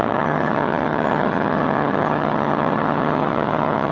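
Large vehicle engine running steadily at a constant speed.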